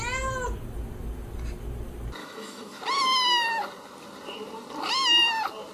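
A cat meows once. Then a kitten meows twice in higher-pitched cries while it is being rubbed.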